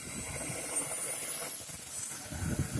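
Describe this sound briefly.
A model jet turbine, the Evojet 220 in a 1:3.3-scale Fiat G91, runs at low taxi power.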